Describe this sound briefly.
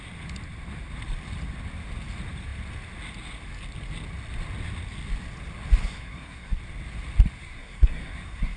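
Wind rushing over a body-worn action-camera microphone.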